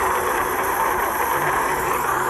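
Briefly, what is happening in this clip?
BDA-2 microphone jammer switched on.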